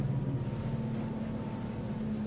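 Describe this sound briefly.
Yamaha F225 four-stroke V6 outboard running steadily at high speed through a tight turn, a constant drone with the rush of water beneath it. The outboard is holding its grip in the corner without cavitating.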